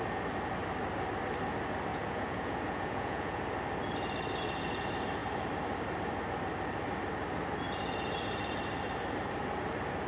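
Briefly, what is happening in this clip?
A JR West KiHa 121 single-car diesel railcar drawing slowly into the station, its diesel engine and wheels giving a steady rumble.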